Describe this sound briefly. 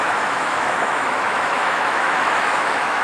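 Steady rushing noise of passing vehicles.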